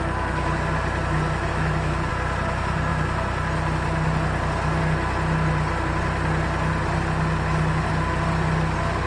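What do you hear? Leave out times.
Farm tractor's diesel engine running steadily under load while pulling an orchard sprayer, heard from the driver's cab.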